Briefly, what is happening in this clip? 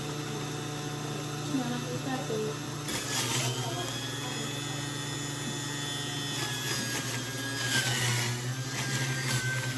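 Electric centrifugal juice extractor running, a steady motor hum.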